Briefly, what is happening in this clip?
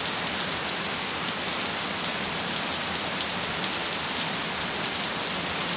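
Steady rain falling, an even hiss with scattered faint drop ticks and no change in intensity.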